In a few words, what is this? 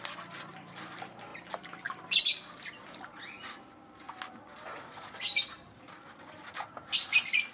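lovebird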